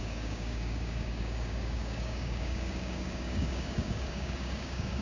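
Steady low engine rumble and tyre hiss inside the cabin of a car driving on a wet highway in drizzle.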